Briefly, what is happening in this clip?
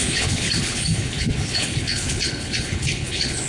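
Small dogs moving about on a concrete porch: many quick, irregular light ticks and clicks with short high chirps, over low shuffling.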